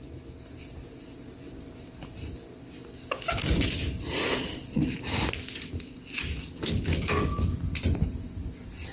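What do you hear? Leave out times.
Wire cage rattling and knocking, with scrabbling, as a black-tailed prairie dog in a harness climbs on its bars.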